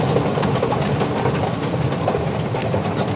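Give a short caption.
Singapore MRT Circle Line train running between stations, heard from inside the carriage: a steady rumble of wheels on rail with a low motor hum.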